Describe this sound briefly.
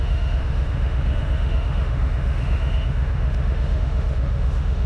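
2019 Harley-Davidson Road King's Milwaukee-Eight V-twin running under way through Vance & Hines True Dual headers and 4.5-inch Titan mufflers, a steady deep exhaust note.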